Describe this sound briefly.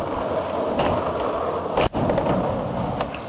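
Skateboard rolling across the skatepark with a steady, loud wheel rumble, broken by several sharp clacks of the board hitting the ground.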